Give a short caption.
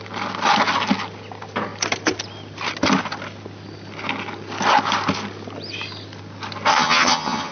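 Irregular knocks, thumps and scuffs of a landed fish and landing net being handled in a small boat.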